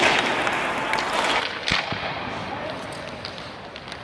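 Hockey skates scraping across the ice, then a single sharp crack of a puck being struck about two seconds in, ringing in the rink. Fainter scattered clicks follow.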